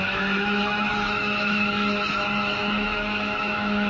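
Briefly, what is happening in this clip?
Drift car engine held high in the revs while its tyres squeal through a long slide.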